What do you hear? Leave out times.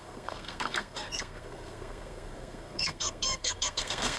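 Ferrets squeaking and chirping in short, scattered bursts.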